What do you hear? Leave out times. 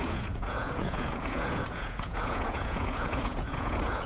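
Downhill mountain bike ridden fast over a dirt trail: tyres on dirt, wind on the helmet camera's microphone, and the chain and frame rattling with many sharp clicks over bumps.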